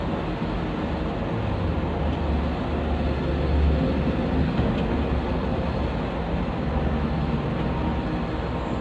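Intercity coach bus driving: a steady, loud engine and road rumble.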